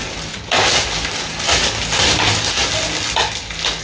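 Plastic packaging crinkling in several short, sharp bursts as it is handled and opened.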